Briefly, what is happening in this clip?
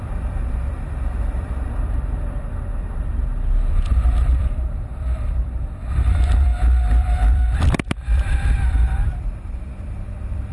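Ford Fiesta's 1.6 TDCi four-cylinder turbodiesel and road noise heard inside the cabin while driven hard, with a heavy low rumble and the engine note slowly rising and falling through the gears.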